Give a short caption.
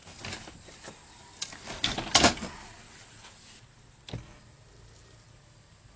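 Knocks and clicks from handling the truck's seats.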